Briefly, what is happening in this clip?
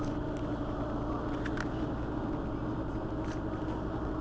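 Mercedes-Benz Citaro city bus standing with its rear engine idling: a steady low rumble with a steady whine over it, and a few light clicks.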